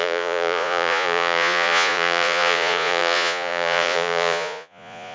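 Hyundai i20 WRC rally car's turbocharged four-cylinder engine driving hard, its pitch rising and dropping as the driver changes gear and lifts. It cuts off suddenly about four and a half seconds in, and another rally car's engine takes over.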